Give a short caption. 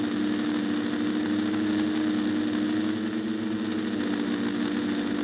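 Quadcopter's four electric motors and propellers running close to the microphone, a steady multi-tone propeller buzz with a high motor whine on top.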